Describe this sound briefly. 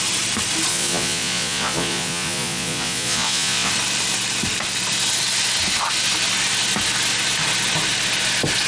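Metal spoon stirring and scraping damp flour and hot water in a bowl, with scattered light clicks of the spoon against the bowl, over a steady sizzling hiss from cooking on the stove.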